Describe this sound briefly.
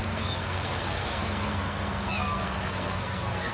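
Steady city street noise with a low, even hum underneath and scattered short, high chirps.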